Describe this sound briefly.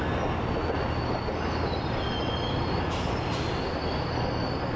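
Amtrak Southwest Chief passenger train with bi-level Superliner cars rolling slowly along the station track.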